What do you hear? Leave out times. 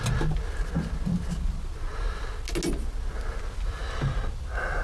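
A person's breathing close to the microphone.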